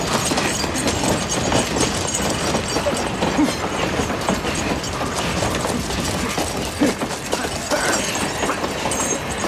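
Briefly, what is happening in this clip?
Freight train rolling past, its wheels clacking in a steady rhythm over the rail joints.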